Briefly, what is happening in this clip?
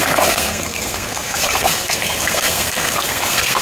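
Footsteps squelching and splashing through wet mud, in irregular soft sucks and slaps. Short high trills recur a few times.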